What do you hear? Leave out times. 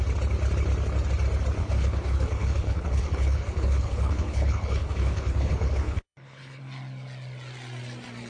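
Cessna single-engine piston plane's engine running close by with its propeller turning, loud and steady.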